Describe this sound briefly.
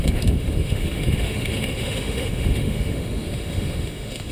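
Cyclocross bike riding fast over a dirt and gravel track: a continuous rumble of wind on the microphone and tyres on the ground, with a handful of short sharp clicks from the bike scattered through.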